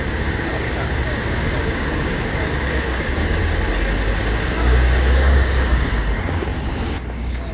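Road vehicle noise: a low engine and tyre rumble that swells about four and a half seconds in and then fades, over a steady traffic hum.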